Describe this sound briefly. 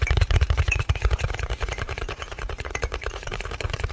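Rapid, continuous fingertip and fingernail tapping on a small glass container, layered into a dense patter.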